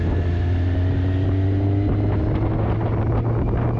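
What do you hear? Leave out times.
Motorcycle engine running on the move, its pitch climbing and dropping back several times, with wind buffeting the microphone.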